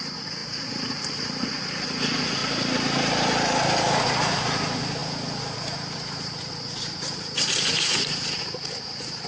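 Steady high-pitched insect chirring, with a broad swell of noise peaking about three seconds in and a short burst of crackling clicks about seven seconds in.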